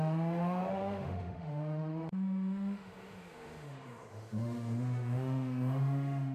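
Two Nissan Micra rally cars in turn accelerating hard out of a tight junction. The first engine's revs climb for almost two seconds and drop at a gear change. The second car's engine comes in loud about four and a half seconds in and climbs again.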